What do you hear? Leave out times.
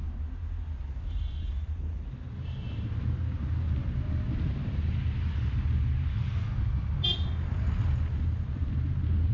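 A vehicle driving through city traffic with a steady low road rumble. Vehicle horns sound over it.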